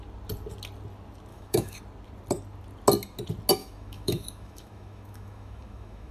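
Metal spoon and fork clinking and scraping against a plate of noodles in a run of irregular sharp clicks, busiest in the middle. A steady low hum runs underneath.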